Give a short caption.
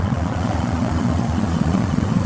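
Subaru Impreza WRX's EJ20 turbocharged flat-four idling steadily, heard through an aftermarket muffler as an even, rapid exhaust pulse.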